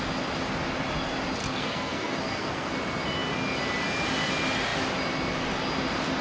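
Boeing 787-9 airliner landing: steady jet engine noise, heard from afar, as it flares and touches down on the runway, with a constant low hum beneath.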